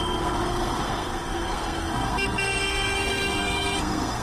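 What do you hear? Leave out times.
Motorcycle riding in heavy city traffic, with constant engine and road rumble.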